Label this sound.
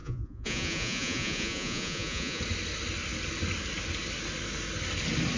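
knife scraping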